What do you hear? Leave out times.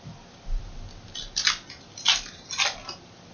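Trading cards being handled and set down onto a stack: irregular short rustles and slaps of card stock.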